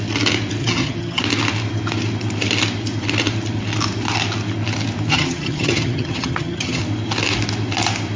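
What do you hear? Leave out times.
Close-up chewing and crunching of green papaya salad with crisp pork rinds, over a steady low hum. A metal spoon scrapes and clinks on the plate.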